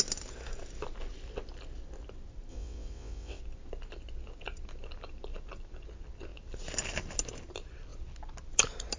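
Close-miked eating sounds: a short rustle of the burger being handled about six and a half seconds in, then a bite into a Burger King Nightmare burger near the end, with a few crisp crunches.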